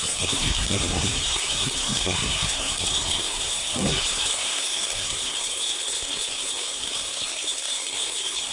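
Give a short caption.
Salmon fly reel's click-and-pawl ratchet buzzing continuously as line runs off it, the sign of a hooked fish taking line.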